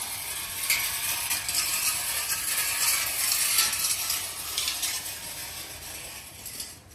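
A dense mechanical clicking rattle that swells over the first few seconds and fades toward the end.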